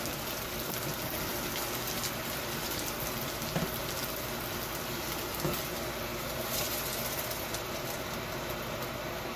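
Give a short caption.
Stir-fry of shrimp and tofu sizzling in a hot wok, a steady hiss, with a few light clinks and scrapes of the spatula as the food is scooped out into a bowl.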